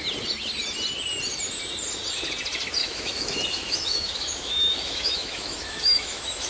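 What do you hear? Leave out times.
Wild birds singing and calling.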